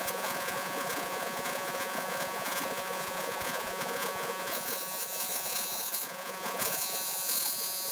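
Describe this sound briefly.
Gouge cutting the outside of a spinning Siberian elm bowl on a wood lathe.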